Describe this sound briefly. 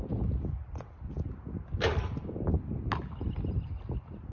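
A basketball bouncing on an asphalt court.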